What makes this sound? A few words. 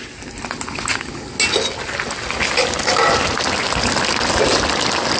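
simmering stew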